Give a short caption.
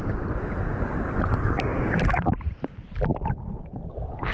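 River water splashing and sloshing right against a camera held at the water's surface by a swimmer, with many sharp little splashes.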